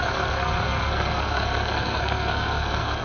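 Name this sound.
diesel engine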